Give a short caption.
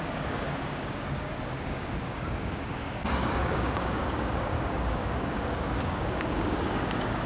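City road traffic: a steady rush of cars driving past.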